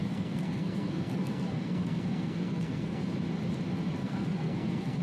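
Steady engine and airflow noise heard inside the cabin of an Airbus A320-family airliner descending to land: a constant low rumble with faint steady high tones above it.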